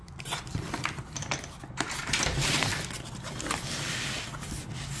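Cardboard handling: a small cardboard box is scraped and lifted out of a larger shipping box, with irregular light taps and rustling.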